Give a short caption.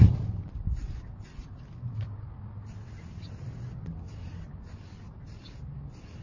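Aerosol can of rubber paint hissing in repeated short bursts as a coat is sprayed onto a car's front grille.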